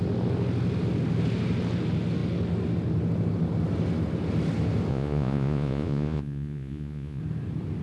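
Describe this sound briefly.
Douglas DC-3 Dakota's twin radial piston engines running at taxi power, a steady low propeller drone.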